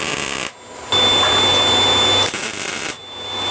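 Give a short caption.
Steel bars and square nuts clinking and clanking as they are handled and laid out on a steel workbench.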